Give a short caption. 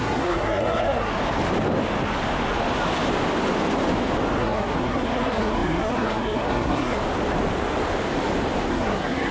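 Sea surf washing steadily onto a sandy beach, with wind buffeting the microphone.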